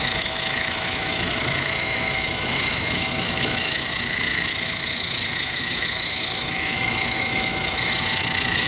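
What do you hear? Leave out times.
Homemade wet lapidary polisher running.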